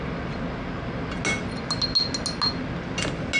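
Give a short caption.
Plastic rice paddle knocking and scraping against a rice cooker's inner pot while mixing flaked salmon into cooked rice: a run of irregular clinks and knocks, some with a short ringing tone.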